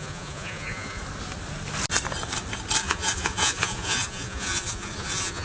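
Broad knife blade scraping the scales off a large whole sea fish in quick, crisp strokes, about three a second, starting about two seconds in after a quieter stretch.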